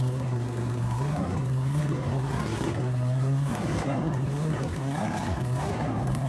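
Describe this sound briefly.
Chevrolet Monte Carlo SS drag car's engine idling with a loud, steady low note.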